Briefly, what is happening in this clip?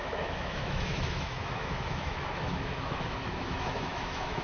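ČD Bd264 coach on worn Görlitz V bogies running over uneven jointed track: a loud, steady rattling ride with wheels clacking over rail joints and scattered knocks. The brake rigging bouncing on the bogies makes the ride very noisy, a sign of bogies that have run many kilometres since their last major maintenance.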